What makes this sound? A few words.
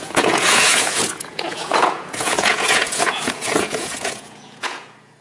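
plastic packaging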